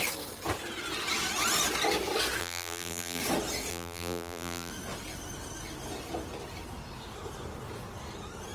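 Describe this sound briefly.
Two Tamiya electric RC cars with stock brushed 540 motors being driven hard, their motors and gears whining in bursts that rise and fall with the throttle.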